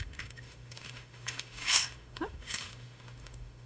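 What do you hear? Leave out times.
Small glass beads clicking and rattling as they are poured from a clear plastic box into a small plastic zip-lock bag.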